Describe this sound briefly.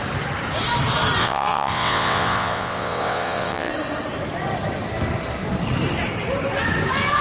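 Indoor basketball game sounds echoing in a large gym: a basketball bouncing on the hardwood floor, voices calling out, and sneakers squeaking.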